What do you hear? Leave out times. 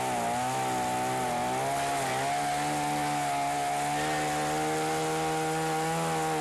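Petrol chainsaw running at full throttle and cutting through logs on a steel saw bench.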